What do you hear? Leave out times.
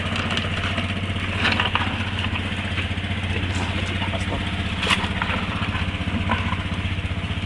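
A small engine running steadily at an even pitch, with a few short sharp knocks over it.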